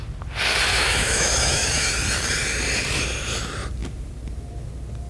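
A man's long, breathy exhale, lasting about three seconds, as he lowers himself into a stretch.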